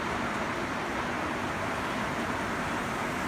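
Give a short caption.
Rubber-tyred metro train running into the station and along the platform.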